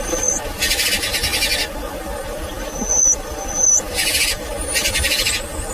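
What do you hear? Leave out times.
Small songbird chirps.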